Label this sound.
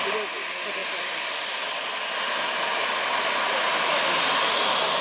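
jet engine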